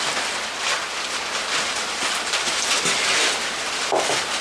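Light handling noises: faint rustling and a few small knocks, the sharpest about four seconds in as the engine's valve cover is taken hold of and moved.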